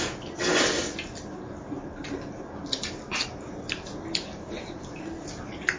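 Wet mouth sounds of children eating jjajangmyeon (black bean noodles): slurping and chewing with many short smacking clicks, and one louder slurp about half a second in.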